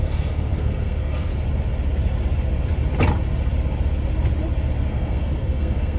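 Steady low mechanical rumble with no break, and one short, sharp, higher sound about three seconds in.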